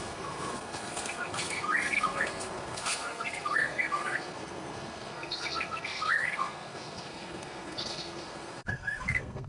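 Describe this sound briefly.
White-rumped shama singing.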